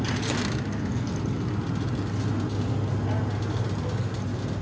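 Shopping cart rolling across a hard store floor: a steady low rumble from its wheels and wire basket, with a brief hiss about half a second in.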